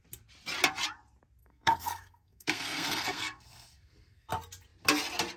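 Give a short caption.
Kitchen handling sounds at an aluminium pot: the lid and a spoon clink against the metal, with splashing as frothy white liquid is poured from a terracotta clay jar.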